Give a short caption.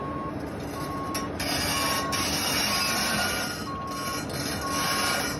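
Cat mini excavator's diesel engine and hydraulics running.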